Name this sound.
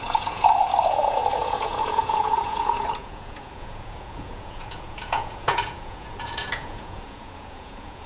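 water tap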